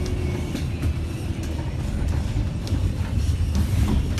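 City bus in motion heard from inside the passenger cabin: a steady low rumble of engine and road noise, with a few light clicks scattered through it.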